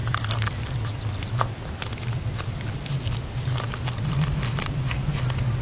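Paper sachet crinkling and rustling as it is shaken to pour powder into an enamel camp mug, in a run of small irregular ticks over a low steady hum.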